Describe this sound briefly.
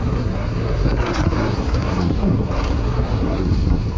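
Wind buffeting the microphone of a point-of-view camera on a downhill mountain bike at speed, over a steady deep rumble of tyres on a dirt trail. Many quick clicks and knocks from the bike rattling over roots and rocks run through it.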